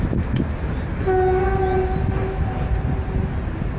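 Train horn sounding one steady blast of about two seconds, starting a little over a second in, over a low rumble.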